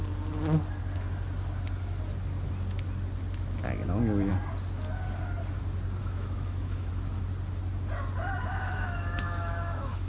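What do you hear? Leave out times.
A steady low rumble.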